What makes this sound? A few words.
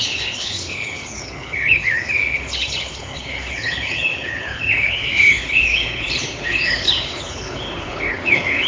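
birds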